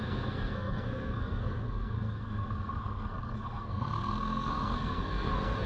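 Polaris Sportsman ATV engine running steadily while riding on a gravel track, picking up a little about three and a half seconds in.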